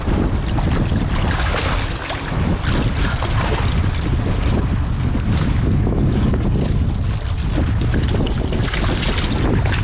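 Wind buffeting the microphone in a heavy low rumble, rising sharply a moment in and holding steady, over sea water washing against the rocks.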